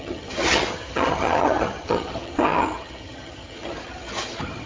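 Rummaging in a low kitchen cupboard: a few knocks and clatters of things being moved, the sharpest about two and a half seconds in.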